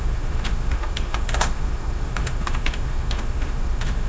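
Typing on a computer keyboard: a run of irregular key clicks as a short word is keyed in.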